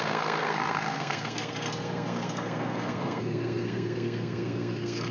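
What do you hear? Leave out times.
Tracked wood chipper running steadily, chewing branches fed in by an excavator grab.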